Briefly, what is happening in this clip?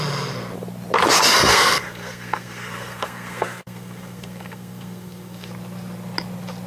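A steady low electrical hum.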